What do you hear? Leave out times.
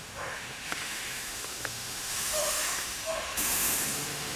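Alco Type 70 steam locomotive letting off steam low at its cylinders: loud hissing in four bursts over a steady background hiss, with a few light metallic clicks.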